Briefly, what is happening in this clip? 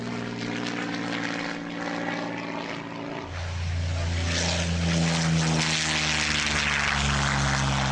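Supermarine Spitfire and other WWII propeller fighters making display passes.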